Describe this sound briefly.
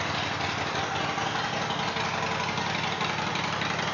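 Harley-Davidson Forty-Eight's 1200 cc air-cooled V-twin, fitted with Vance & Hines pipes, being started. A few sharp clicks and a short hum come first.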